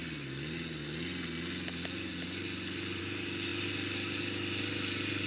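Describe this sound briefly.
Frazier Agri-Buggy self-propelled crop sprayer running across the field while spraying.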